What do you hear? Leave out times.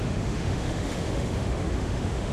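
River white water rushing and churning in a steady roar of noise, with some wind on the microphone.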